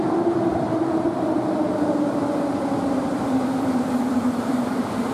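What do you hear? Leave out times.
A Paris Metro train running into an elevated station, its motor whine falling in pitch as it slows. After a sudden cut, a Lyon Metro MPL75 train pulls into an underground station, its drive whine sliding steadily down in pitch as it brakes.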